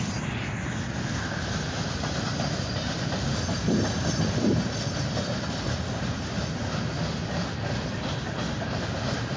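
Freight train boxcars rolling past at close range: a steady rumble of steel wheels on rail, with two louder knocks about four seconds in.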